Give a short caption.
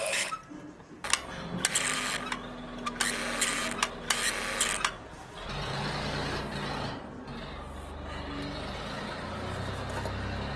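Salika sewing machine with an add-on electric motor.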